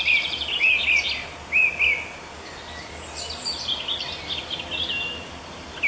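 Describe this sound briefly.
Songbirds singing in short chirping phrases over a faint open-air background.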